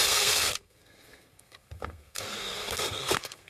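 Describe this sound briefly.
Cordless drill boring a half-inch vent hole through the plastic wall of a gas can, in two bursts.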